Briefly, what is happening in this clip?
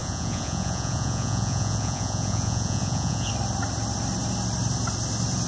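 Steady high-pitched insect chorus over a low steady hum, with a few faint short clucks from wild turkeys roosting in the trees.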